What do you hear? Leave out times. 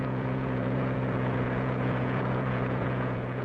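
A vehicle's engine running steadily.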